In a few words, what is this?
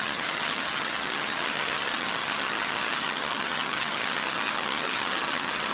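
flowing water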